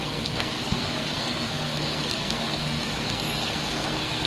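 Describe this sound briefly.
Water trickling steadily in a tiered garden fountain.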